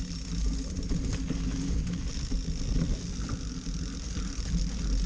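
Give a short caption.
Mountain bike rolling fast over leaf-covered, muddy dirt singletrack, heard from a camera mounted low on the fork: the knobby front tyre crunching through leaves and dirt over a loud, continuous low rumble.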